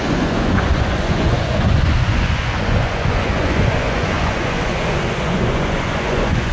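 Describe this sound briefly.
Steady rushing roar of a tall waterfall plunging into its pool.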